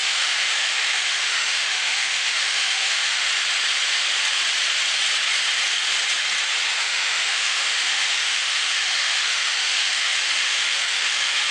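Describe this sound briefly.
Two Plarail toy trains, an E5 Hayabusa and an E6 Komachi, running together around plastic track, their small battery-driven motors and gears giving a steady high whirr with the rattle of plastic wheels on the rails.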